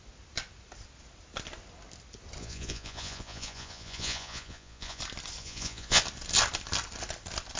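Foil trading-card pack being torn open and crinkled by hand: a few light clicks at first, then faint, dense crackling from about two seconds in that is loudest near the end.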